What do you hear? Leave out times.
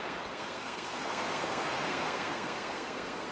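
Ocean surf breaking and washing onto a sandy beach, a steady rush that swells now and then, with wind buffeting the microphone.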